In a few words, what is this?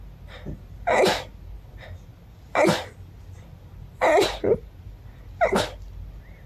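sneeze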